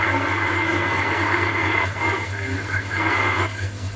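Yaesu FT-2900 VHF FM transceiver's speaker playing a received signal on a busy channel: a steady hiss with a muffled voice coming through in the second half, over a constant low hum.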